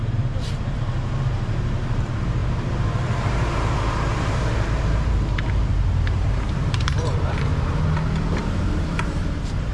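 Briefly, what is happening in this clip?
A motor vehicle engine running with a steady low hum, with a few sharp clicks.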